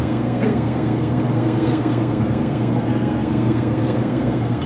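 Steady low mechanical hum, with a few faint brief clicks as activated carbon is spooned into an upturned soda-bottle filter. A short bright rattle comes near the end.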